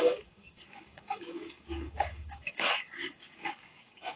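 Steel spoon stirring a thick semolina-and-curd mixture in a steel plate: soft squelching scrapes with scattered clicks, and one sharp knock of spoon against plate about three seconds in.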